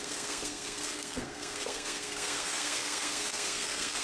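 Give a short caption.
Clear plastic bag rustling and crinkling in irregular swells as it is worked off a Ninja Foodi Grill's grill plate.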